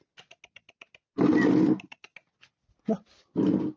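A Tibetan mastiff giving one loud, deep, rough roar about one and a half seconds in, with a lion-like sound. It gives two shorter roaring barks near the end. A quick run of small ticks comes before the first roar.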